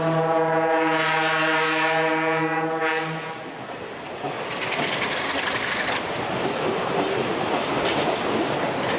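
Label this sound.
train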